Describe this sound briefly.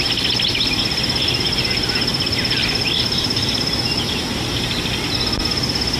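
Bush ambience: a continuous high insect trill.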